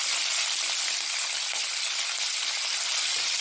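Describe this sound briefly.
Pork belly pieces sizzling steadily in hot oil in a wok, with occasional clicks and scrapes of a spatula turning them.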